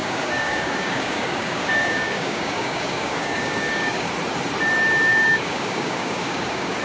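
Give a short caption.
Floodwater rushing down a street in a loud, steady torrent.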